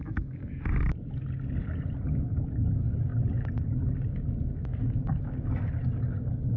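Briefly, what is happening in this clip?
Underwater sound from a camera in shallow sea water.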